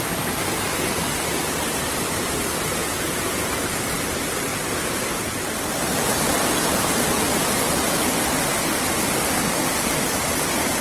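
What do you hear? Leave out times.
Forest stream cascading over rock ledges.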